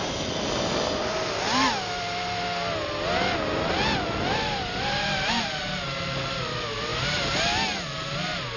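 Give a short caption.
Brushless motors and 5-inch propellers of an FPV racing quadcopter (Lumenier 2206 2350 kV motors on 4S), heard from its onboard camera, whining with a pitch that rises and falls constantly with the throttle, over a rush of air.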